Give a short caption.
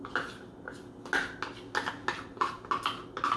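Irregular light clicks and taps of kitchenware, a utensil against a cup and bowl, as a cup of condensed milk is added to mashed bananas.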